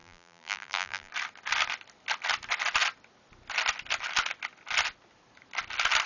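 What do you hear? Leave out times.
A 3x3 Rubik's cube turned rapidly by hand: fast runs of plastic clicking and clacking as the layers snap round, in bursts.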